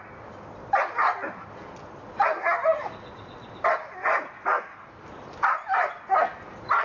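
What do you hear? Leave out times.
Dog barking repeatedly in quick runs of two to four barks.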